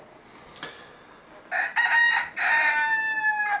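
A rooster crowing once: a long call through the second half, sinking slightly in pitch before it stops.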